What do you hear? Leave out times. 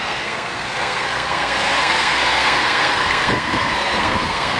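Amagi Railway AR300-series diesel railcar pulling away from a station, its diesel engine running under load as it passes close. As it draws off, the wheels clack over rail joints.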